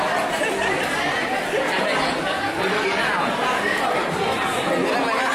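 Overlapping chatter of many teenage voices talking at once, steady throughout.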